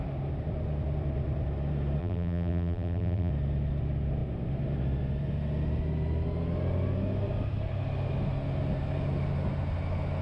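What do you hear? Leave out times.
Kawasaki inline-four motorcycle engine under way with wind rushing past.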